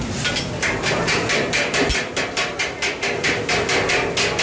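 Metal spatulas striking an iron tawa griddle in a fast, steady rhythm of sharp clangs, about four to five a second.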